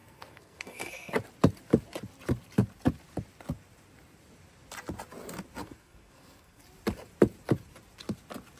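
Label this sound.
grazing goats, tool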